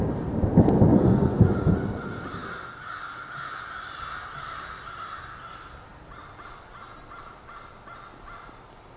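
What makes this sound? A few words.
crow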